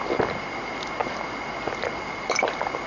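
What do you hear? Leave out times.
A person eating: scattered soft mouth clicks and smacks of chewing and biting food, over a faint steady high-pitched whine.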